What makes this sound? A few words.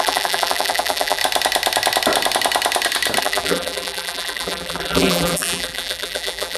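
wind-up toy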